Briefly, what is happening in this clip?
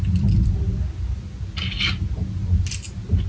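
Loose LEGO pieces clicking and rattling faintly as a hand sifts through a pile of them on a desk, in many irregular small clicks.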